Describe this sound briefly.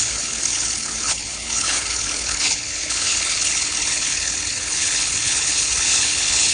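Cordless drill spinning a wire wheel brush against an aluminium scooter transmission cover, scrubbing old gasket residue off the sealing face: a steady, high scraping hiss over a steady tone from the drill motor.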